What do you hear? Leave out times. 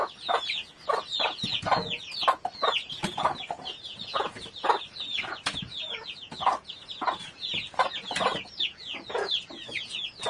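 Chickens calling.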